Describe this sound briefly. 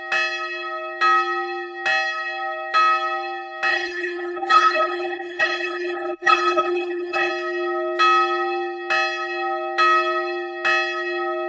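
A single church bell swinging and rung by hand with a rope.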